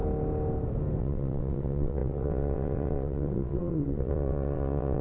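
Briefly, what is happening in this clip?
Motorcycle engine running under way, heard over a steady rush of wind and road noise.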